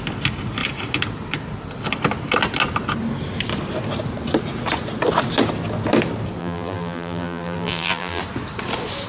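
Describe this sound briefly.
Mercedes W205 rear door trim panel being knocked and pressed back onto the door by hand: a long series of sharp thunks in several clusters.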